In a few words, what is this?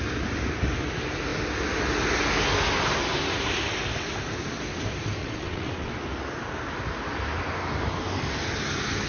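aircraft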